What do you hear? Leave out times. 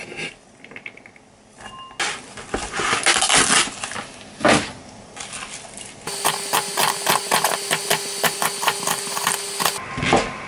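Kitchen food-preparation sounds: quick runs of sharp strokes on a board, with rubbing, scraping and clinking of utensils and dishes, in several short clips.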